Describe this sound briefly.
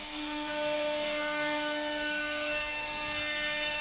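CNC router spindle running with a steady whine as its bit carves circular rosette grooves into a solid wood panel, over a constant high hiss.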